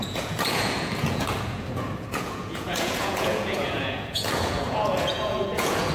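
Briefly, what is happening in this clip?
Badminton rackets striking shuttlecocks, sharp cracks coming at irregular intervals from several games at once in a large hall.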